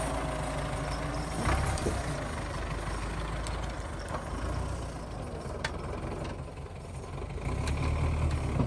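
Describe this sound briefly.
Farm tractor's diesel engine running steadily under load.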